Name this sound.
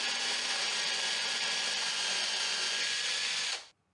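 drill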